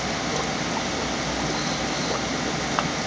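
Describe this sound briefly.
Aquarium filter running.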